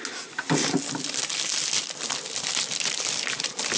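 Packaging crinkling and rustling as hands rummage through a mail package, a dense run of small crackles.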